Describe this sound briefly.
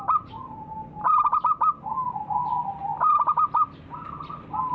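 Zebra dove (perkutut) cooing.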